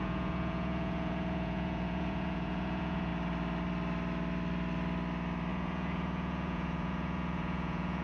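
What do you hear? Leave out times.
Small wooden boat's engine running steadily under way, a constant loud drone with a strong low hum that holds the same pitch throughout.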